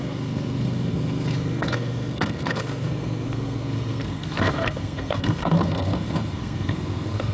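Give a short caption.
Handling noise.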